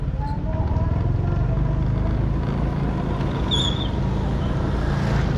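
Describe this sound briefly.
Motorcycle engine running steadily with road noise while riding on wet asphalt.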